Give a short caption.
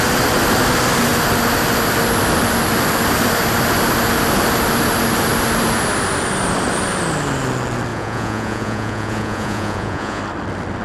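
P-51 model aircraft's motor and four-blade propeller running at high throttle, with heavy wind rush from the onboard camera.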